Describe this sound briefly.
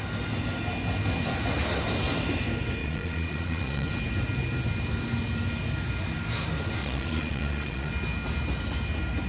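A Union Pacific double-stack container train rolls past close by with a steady rumble of wheels on rail.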